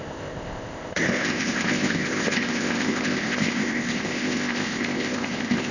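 A low steady rumble, then from about a second and a half in the close-up rushing and splashing of a small cascade of a mountain stream falling over rock, steady until it cuts off abruptly near the end.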